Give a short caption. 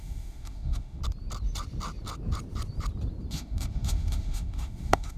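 Hook file rasping back and forth across the hook point of a hollow-body topwater frog lure.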